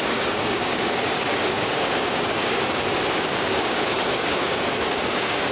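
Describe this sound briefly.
Creek water cascading over rock ledges at small waterfalls: a steady rush of falling water.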